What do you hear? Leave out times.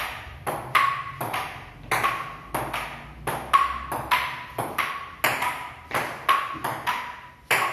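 Table tennis rally.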